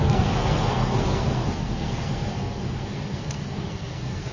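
Road and engine noise inside a moving car, growing gradually quieter.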